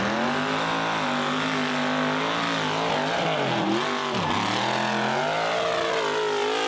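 Mega truck's engine revving hard under full throttle through a mud pit. The pitch climbs, drops sharply twice about halfway through, then climbs again and holds high.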